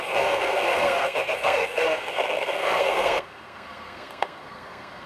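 Realistic Pro-43 scanner radio's speaker playing a received narrowband signal, thin and band-limited with warbling, swooping tones over noise. It cuts off abruptly a little under three and a half seconds in, leaving a low steady hiss, and a short click follows about a second later.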